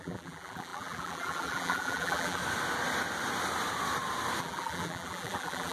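Steady rush of water from a fountain's row of spouts. A faint, thin whistle-like tone is drawn out and falls slowly through the middle.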